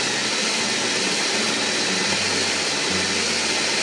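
Electric burr coffee grinder running steadily, grinding beans for espresso straight into a portafilter basket.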